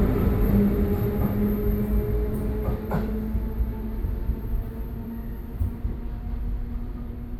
Ruifang, New Taipei City - Railway platforms